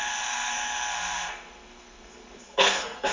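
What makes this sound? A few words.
buzzer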